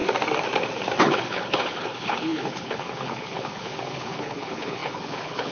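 Small plastic wheels of a toy shopping cart rolling and rattling over a hard store floor, with a louder knock about a second in. Faint voices underneath.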